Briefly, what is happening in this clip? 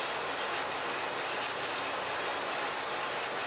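A large American Tool Works engine lathe running, turning a brazed cast-iron transmission housing to take the braze off.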